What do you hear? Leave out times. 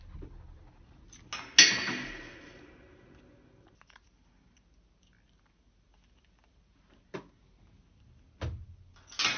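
White cockatoo handling a wooden and straw toy with its beak.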